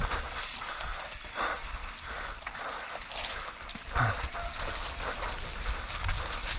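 Mountain bike riding down a wet, slippery trail: tyre noise on slick ground with the chain and bike rattling over bumps and a couple of sharper knocks, under a steady rumble of wind on the camera microphone.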